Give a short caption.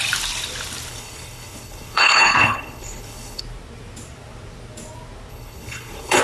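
Water heating in a wok around pieces of chicken.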